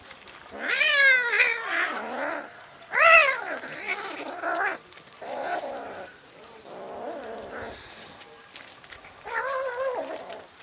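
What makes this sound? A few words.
kitten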